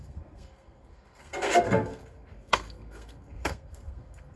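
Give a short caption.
Split firewood logs knocking against one another as they are handled and stacked.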